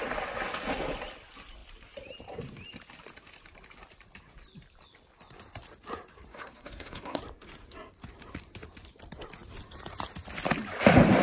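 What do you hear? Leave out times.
Dogs splashing and swimming through a shallow stream. The splashing comes in a few noisy bursts.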